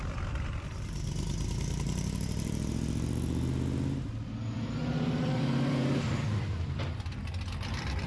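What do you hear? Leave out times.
Car engines running, with several revs where the engine note climbs in pitch.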